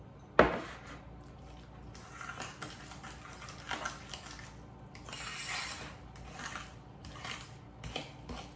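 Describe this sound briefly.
Hand-twisted pepper mill grinding over a bowl in a series of short grinding rasps.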